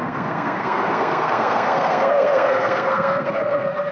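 GMC Hummer EV pickup's tires squealing on pavement as the truck is driven hard, a wavering squeal that dips in pitch about two seconds in, over tyre and road noise.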